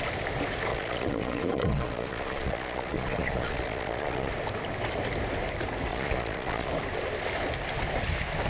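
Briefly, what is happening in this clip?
Wind buffeting the microphone over the rush of water around a Sunfish sailboat under way.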